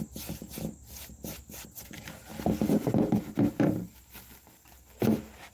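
Hands rubbing salt into a raw slab of beef flank in a plastic bowl: soft irregular scrapes and pats, then a louder bout of handling in the middle as the salted meat is lifted and turned over, and one short sharp knock near the end.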